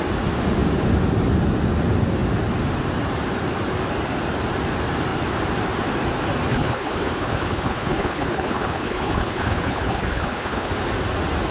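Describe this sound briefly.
Very heavy monsoon rain pouring down: a dense, steady hiss of falling water.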